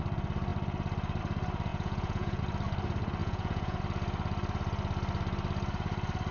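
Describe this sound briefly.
Single-cylinder petrol engine of an MTZ-09N walk-behind tractor running steadily while the tractor drives under its own power.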